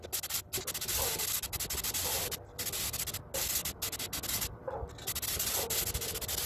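Compressed-air gravity-feed paint spray gun hissing in repeated bursts of a second or so as the trigger is pulled and released, spraying paint.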